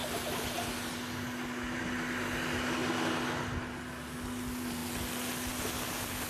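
Pieces of chicken breast frying in hot oil in a pan, a steady sizzle.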